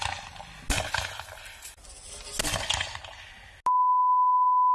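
Three loud bangs spread over about three seconds, each trailing off: small chilli firecrackers going off inside a homemade PVC-pipe animal-scaring cannon. About four seconds in, the sound switches to a steady, high-pitched test-tone beep.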